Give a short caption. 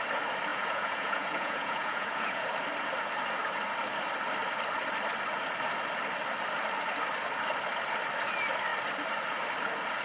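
Steady, even rushing of water, with no distinct lapping sounds standing out.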